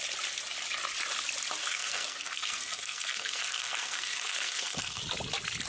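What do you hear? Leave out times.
A cleaver chopping raw chicken on a wooden block.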